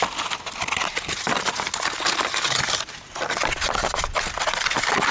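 Hands working dry, crumbly soil in a wooden frame and setting a cardboard egg carton onto it: irregular rustling and crunching with scattered small clicks, one sharp click about half a second in.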